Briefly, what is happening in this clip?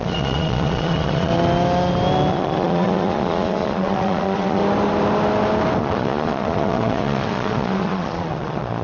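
Onboard sound of a historic formula racing car's engine driven hard.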